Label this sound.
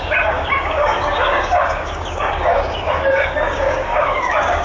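dogs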